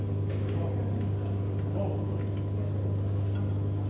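Metal spoons clicking lightly against ceramic soup plates and bowls during tasting: a few scattered short clicks over a steady low hum.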